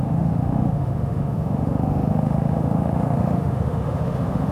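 Suzuki Gixxer single-cylinder motorcycle engine running steadily while riding, a constant low hum with road noise.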